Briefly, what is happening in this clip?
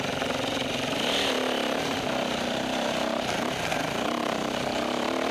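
Off-road motorcycle engine running close to the microphone, heard from the rider's own bike, its pitch rising and falling continuously with the throttle as it picks along a trail.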